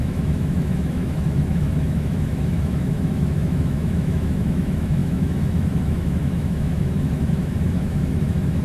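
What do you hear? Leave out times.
Steady low rumbling noise, even and unbroken, with no separate events.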